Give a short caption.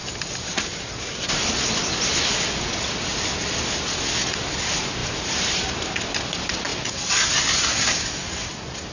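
Metal trowel scraping and smoothing wet cement mortar over a concrete floor in a run of short strokes, with an occasional sharp knock.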